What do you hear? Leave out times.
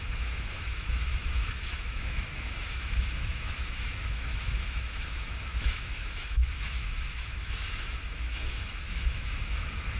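Wind rushing over the microphone and water hissing under a kiteboard planing across choppy water.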